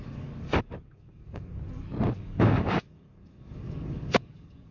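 Knocks and rubbing noises from a handheld phone being moved about: sharp clicks at about one second and near the end, and two loud rustling bursts in the middle. Under them runs the low rumble of the car.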